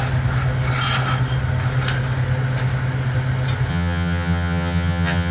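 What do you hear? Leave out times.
A steady low hum with scattered small clicks and handling noise.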